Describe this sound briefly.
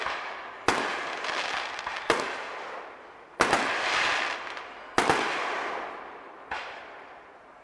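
Aerial fireworks going off overhead.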